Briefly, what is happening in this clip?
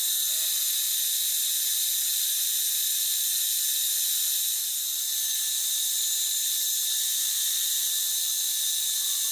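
Milling machine cutting metal with a small end mill: a steady, high-pitched cutting whine.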